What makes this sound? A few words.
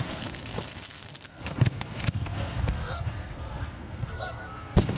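fireworks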